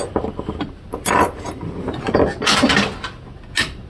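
An electrical plug and cord being handled and plugged in: a string of light plastic and metal clicks and clinks, with a sharp click near the end just as the lamp lights.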